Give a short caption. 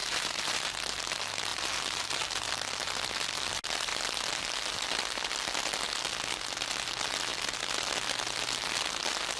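Steady rain falling on wet paving, a dense even patter of close drops that runs on without a break.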